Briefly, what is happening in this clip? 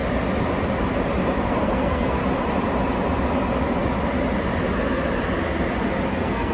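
Sapporo subway Tōhō Line train running through the tunnel, heard from inside the car: the steady rumble of its rubber tyres with a faint motor whine.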